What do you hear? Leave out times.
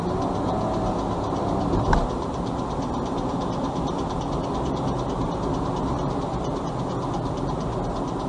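Steady engine and road noise inside a moving car's cabin, heard through a dashcam's microphone.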